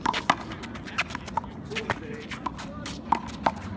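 Small rubber handball being slapped by hand, smacking off a concrete wall and bouncing on the court during a one-wall handball rally: an irregular series of sharp smacks.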